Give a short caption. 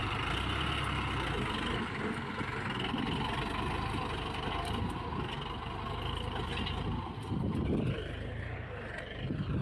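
New Holland 6610 tractor's diesel engine running steadily under load while pulling a plough through dry soil.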